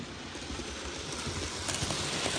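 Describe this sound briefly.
OO-scale model train running on layout track: a steady rattling rush of wheels on rail and motor, swelling and fading several times as the train passes close by.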